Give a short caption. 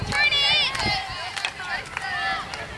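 Indistinct high-pitched shouting and chatter of girls' voices, several overlapping, with no words made out.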